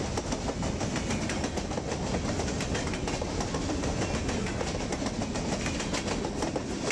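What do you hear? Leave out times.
Diesel freight locomotive passing close by.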